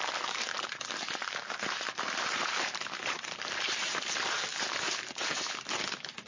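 Foil blind-bag wrapper crinkling and tearing open in the hands: a dense, continuous crackling.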